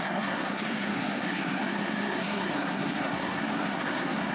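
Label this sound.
tractor engine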